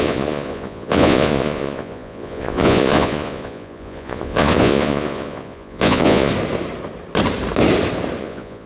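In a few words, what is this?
fireworks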